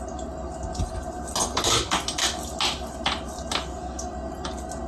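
Short wet smacks and clicks of hands rubbing seasoning into a whole sea bass on a wooden cutting board, bunched through the middle of the stretch, over a steady low hum.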